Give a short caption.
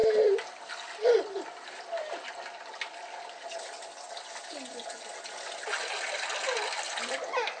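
Tap water running into an aluminium pot as rice is swished and rinsed in it by hand.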